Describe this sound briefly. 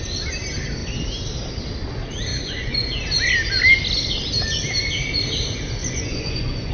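Chorus of several small birds chirping and singing, with many quick overlapping high calls that grow louder over the stretch. A thin, steady high tone runs underneath, and a few soft low thuds come at intervals.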